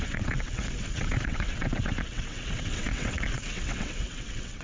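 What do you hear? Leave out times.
Mountain bike tyres rolling fast over loose gravel and dirt trail, a continuous crunching and crackling of stones with the bike rattling, over steady wind noise on the microphone.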